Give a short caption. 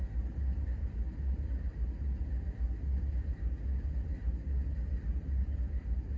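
Freight train of empty intermodal well cars rolling past close by: a steady, loud rumble of steel wheels on the rails, strongest in the low range.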